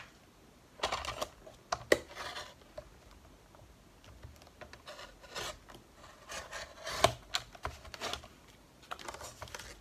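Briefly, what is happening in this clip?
Paper being cut on a sliding paper trimmer: the cutter scraping along its rail in short, irregular strokes, mixed with paper being handled and light clicks on the board.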